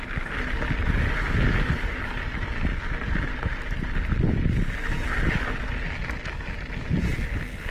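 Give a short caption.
Wind buffeting the microphone while a Specialized Epic 8 Evo mountain bike rolls over a rough dirt singletrack, tyres grinding on the dirt, with occasional knocks as it goes over bumps.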